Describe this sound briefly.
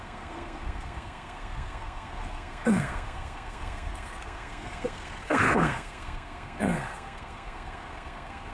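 An emergency vehicle's engine idling steadily, with four short, sharp sounds that drop quickly in pitch.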